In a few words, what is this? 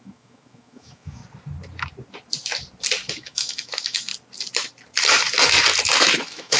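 card pack wrapper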